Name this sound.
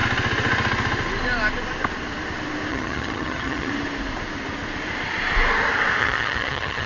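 motorcycle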